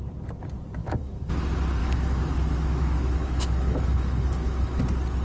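A few light clicks of the overhead dome-light buttons, then a steady low rumble and, about five seconds in, a single sharp clack of the trunk lid's latch releasing.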